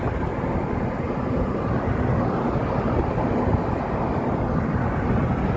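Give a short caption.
Steady road and wind noise of a car driving at speed, heard from inside the cabin.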